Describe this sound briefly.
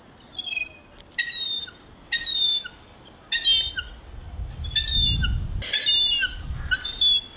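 Seagulls calling.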